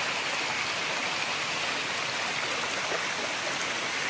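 Small stream of muddy rain runoff rushing and babbling over stones in a shallow dirt channel, swollen by heavy rain. A steady, even rush with no breaks.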